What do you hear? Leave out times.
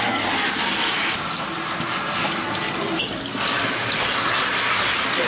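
Kitchen faucet sprayer running steadily, water spraying into a stainless steel sink and over a wet puppy's coat.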